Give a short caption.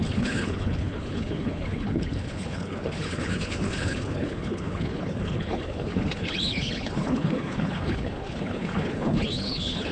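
Sea wind buffeting the microphone and water washing against a small boat's hull, over a steady low motor hum.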